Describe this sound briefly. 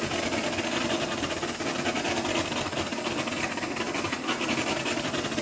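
Handheld butane torch flame hissing steadily as it is passed over wet acrylic paint.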